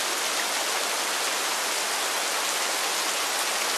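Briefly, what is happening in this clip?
Steady rain falling, a dense, even hiss of many drops with no thunder.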